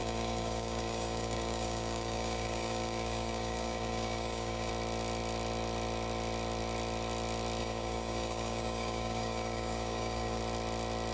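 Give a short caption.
Central Pneumatic 21-gallon 2.5 HP air compressor running steadily and noisily, its pump filling the tank with freshly replaced reed valves fitted; it is building pressure toward 50 PSI, past the 30–35 PSI where the broken reeds had stalled it.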